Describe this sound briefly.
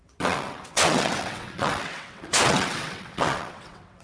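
Rifle shots fired from a bench, about ten sharp cracks at irregular intervals, each trailing off in echo; some are much louder than others.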